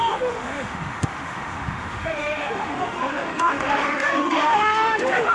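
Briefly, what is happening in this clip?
Men shouting and calling to each other across an outdoor football pitch over a steady outdoor noise, with a few sharp knocks.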